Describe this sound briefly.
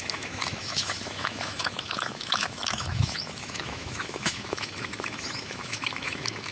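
Several puppies feeding together from a metal bowl of buttermilk and flatbread: faint, irregular wet lapping and chewing clicks.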